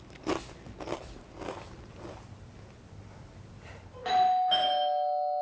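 A two-note doorbell chime: a higher ding followed by a lower dong, both ringing on and slowly fading, about three quarters of the way in. Before it, only a few faint soft taps and rustles.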